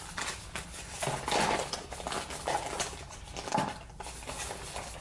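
Hands handling a cardboard box of 12-gauge shotgun slug shells: soft rustling with a few light clicks and taps, the sharpest a little before four seconds in.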